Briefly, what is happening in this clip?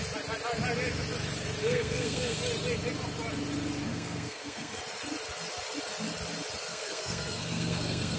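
Steady engine-like hum of the machinery driving a fibre-optic cable blowing rig.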